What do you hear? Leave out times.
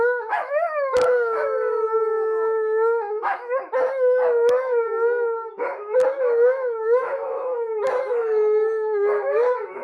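Alaskan malamutes howling together in long, wavering howls that rise and fall in pitch and overlap. A few sharp clicks cut in now and then.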